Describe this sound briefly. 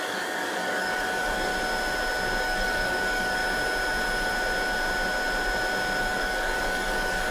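Tineco A10 Dash cordless vacuum's motor running steadily on level 1, its lower power setting: an even high whine over a rush of air.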